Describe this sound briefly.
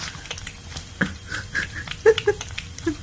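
Cat lapping milk from a small metal dish.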